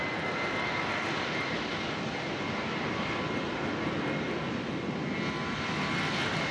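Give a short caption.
Airbus A310 jet engines at takeoff power as the airliner runs down the runway and lifts away.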